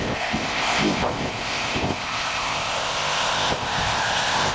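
Fire truck engine running steadily at a constant speed, with a few light knocks over it.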